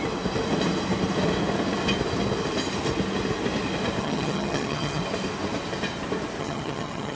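Passenger train passing at a distance: a steady low rumble and hum, with the wheels clicking over rail joints several times, fading slowly over the last few seconds.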